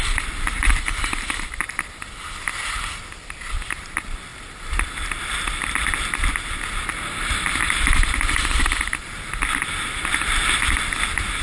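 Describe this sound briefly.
Skis sliding and scraping over packed snow, with wind buffeting the microphone.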